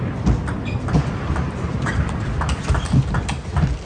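Table tennis rally: the ball clicking off rackets and the table in a string of sharp knocks at irregular spacing, over a low hall background.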